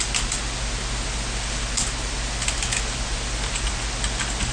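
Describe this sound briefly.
Typing on a computer keyboard: irregular runs of short key clicks over a steady low hum.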